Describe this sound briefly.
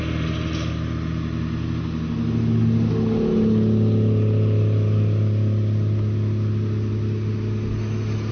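Vehicles driving in.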